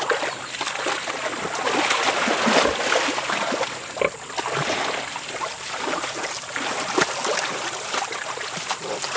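Mangalitsa–Berkshire cross pigs shifting and rolling in a wet mud wallow: wet mud splashing and squelching in irregular short slaps.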